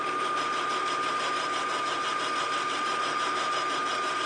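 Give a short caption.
Vertical milling machine with an end mill cutting the inside wall of an aluminium Harley-Davidson knucklehead crankcase, a steady whine over the chatter of the cut, taking a few thousandths out of the casting for flywheel clearance.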